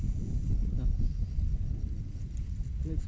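Wind buffeting an action camera's microphone: a dense, uneven rumbling noise, with a few spoken words near the end.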